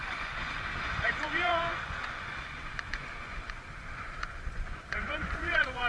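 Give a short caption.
Riding noise from a moving mountain bike: wind rumbling on the microphone with a steady hiss of tyres on a wet paved path.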